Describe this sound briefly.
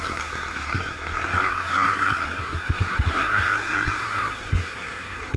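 Sport quad's engine revving up and down under riding load, heard through wind noise on a helmet-mounted camera, with frequent short low thumps.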